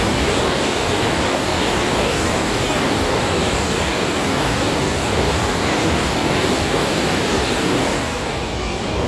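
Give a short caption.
River white water rushing.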